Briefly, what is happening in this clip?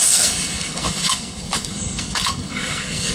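Sharp clicks and light taps as a solid fuel block is handled and set into a folding metal army stove.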